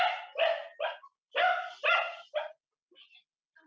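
A dog barking in two quick runs of about three barks each over the first three seconds.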